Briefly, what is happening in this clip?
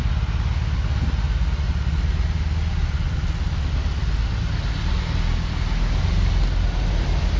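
BMW R18's 1802 cc boxer-twin engine running at low speed while the motorcycle is slowly turned around.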